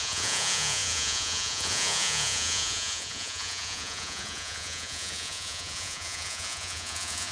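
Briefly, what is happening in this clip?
Ducati Scrambler Urban Enduro's 803 cc air-cooled L-twin idling steadily through its stock exhaust.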